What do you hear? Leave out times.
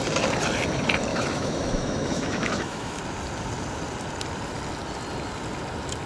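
Camp cooking at a propane camp stove over a steady rushing noise.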